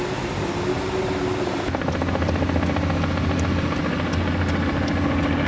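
A steady low mechanical drone with a fast beating, starting at a cut about one and a half seconds in. Before it there is rougher outdoor noise.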